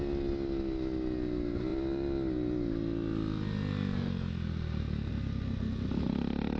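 KTM 390's single-cylinder engine running at speed while the bike leans through a bend. Its pitch holds steady at first, falls from about two and a half seconds in as the rider eases off through the corner, and rises again near the end as he gets back on the throttle.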